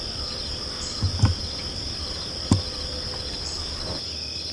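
Evening insect chorus, a steady high-pitched drone with a fast pulsing under it, with a few brief soft knocks about one and a half seconds in and a sharper one near three seconds.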